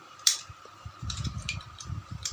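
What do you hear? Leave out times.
Plastic clicks and snaps as a hair clipper's circuit board and plastic housing are handled and fitted back together, with a few sharp snaps.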